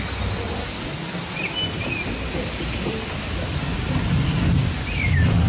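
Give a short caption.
A few short bird chirps over faint outdoor background noise at dawn.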